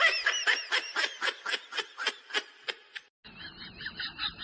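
A fast run of high chirping animal calls, about five a second, stopping about three seconds in. A softer run of similar chirps starts just after.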